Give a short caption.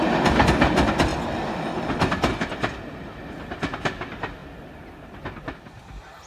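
Swanage Railway passenger train passing, its wheels clattering over the rail joints.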